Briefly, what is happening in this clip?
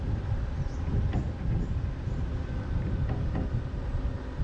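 Open-top Moke on the move: engine and road noise, with wind buffeting the microphone.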